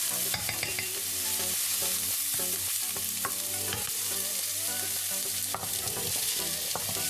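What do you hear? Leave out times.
Chopped onions frying and sizzling in oil in a nonstick pot, stirred with a spatula; later, cubed potato, carrot and kohlrabi sizzle and are stirred.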